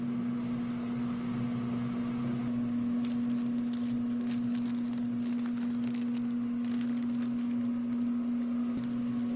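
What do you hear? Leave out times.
A steady machine hum at one constant pitch.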